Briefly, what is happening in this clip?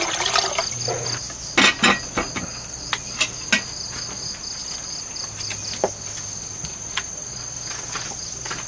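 Crickets chirping steadily.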